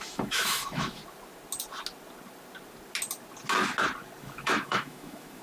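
Scattered clicks and light rustling of things being handled at a desk. The loudest are a few sharp clicks about three and a half to five seconds in.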